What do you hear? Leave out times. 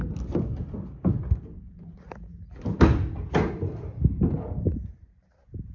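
Rear doors of a Peugeot Boxer panel van being unlatched and swung open: a string of metallic clunks and knocks from the handle, latches and door panels.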